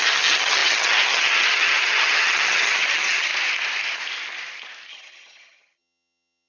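Audience applauding, a dense steady clapping that starts abruptly and fades away about five seconds in.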